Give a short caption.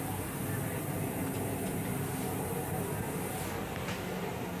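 Steady rumble and hum of a Metro-North M8 railcar heard inside its small restroom.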